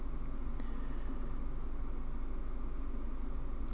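Steady low hum and rumble of background room noise, even in level throughout, with no other event.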